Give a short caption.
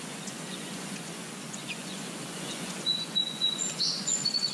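Steady rain on forest foliage with birds calling through it.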